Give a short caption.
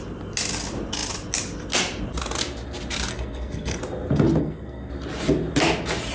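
A kitchen knife peeling a celeriac: repeated short scraping strokes of the blade cutting away the rough skin.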